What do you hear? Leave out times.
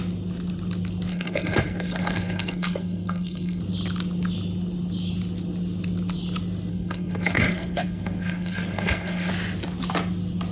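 Plastic-wrapped rolls of washi tape crinkling and rustling as they are handled and turned over, with a few sharp clicks of rolls and fingernails knocking together. A steady low hum runs underneath.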